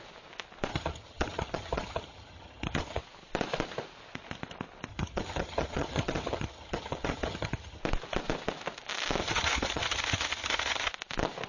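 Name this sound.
fireworks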